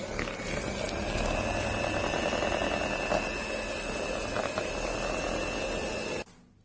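Philips 300-watt electric hand mixer running, its beaters whipping softened butter in a plastic bowl, with a steady high whine and occasional clicks. It is switched off about six seconds in and the sound cuts off suddenly.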